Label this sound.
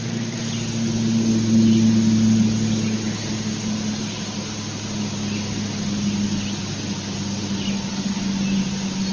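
insects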